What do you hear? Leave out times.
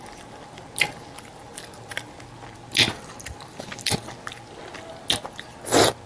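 Close-miked eating sounds: chewing a mouthful of rice and curry.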